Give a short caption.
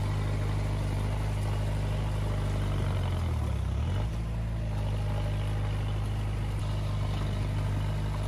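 Komatsu D20A bulldozer's diesel engine running steadily.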